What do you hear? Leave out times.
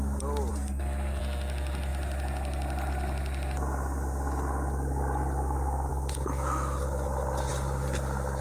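An airplane engine droning overhead, a steady hum whose pitch shifts a little a few times as it passes.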